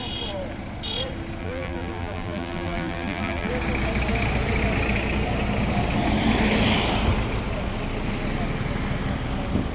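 Cars on a road with their engines running, and one vehicle passing close, loudest about six and a half seconds in.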